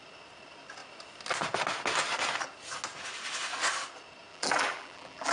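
Fondant circle cutters being handled: a run of clicks and scraping clatter, then a sharp clink with a brief ring about three-quarters in and a smaller click just after.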